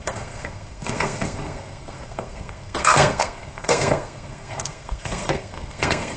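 Spatula scraping and knocking against a metal kadhai while sticky fried besan sev are stirred through jaggery syrup, with two louder scrapes a little after the middle.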